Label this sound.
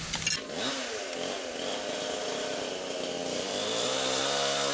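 engine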